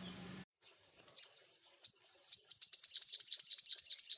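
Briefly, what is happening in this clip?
Male olive-backed sunbird singing.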